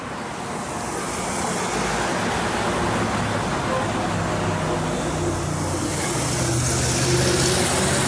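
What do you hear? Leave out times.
City street traffic: a steady wash of road noise from passing cars, with the low hum of running engines.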